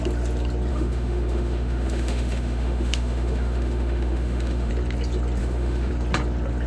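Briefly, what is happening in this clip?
Aquarium water trickling and dripping over a steady low hum.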